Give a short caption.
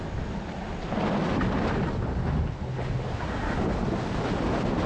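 Wind buffeting the microphone and water rushing and splashing along a Fareast 28R sailboat's hull as it sails fast downwind. The noise is steady.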